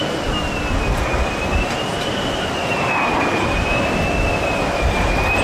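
Lockheed Martin F-35A's Pratt & Whitney F135 turbofan on landing approach: a high whine that wavers slowly up and down over a steady rumble.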